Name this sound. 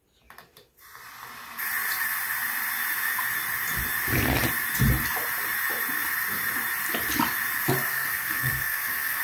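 water tap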